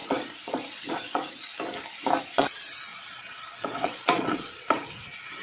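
Oil sizzling steadily in a non-stick pan as finely chopped pieces fry, with irregular scraping taps of a wooden spatula stirring them against the pan.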